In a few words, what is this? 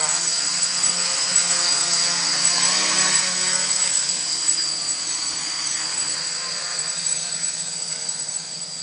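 quadcopter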